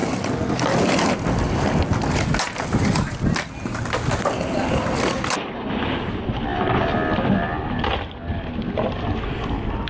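Skateboard on concrete: wheels rolling, with many sharp clacks of the board popping and landing in the first half. After a change of shot about five and a half seconds in, the board scrapes along a concrete ledge and rolls on, with fewer clacks.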